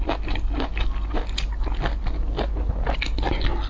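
A person chewing food close to the microphone: a quick, irregular run of wet clicks and soft crunches, with a sharper click about three seconds in.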